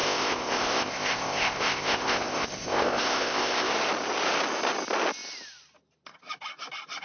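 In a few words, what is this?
angle grinder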